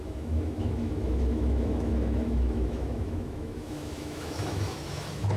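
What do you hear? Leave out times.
A steady low hum inside a KONE traction elevator car as it stands at the floor.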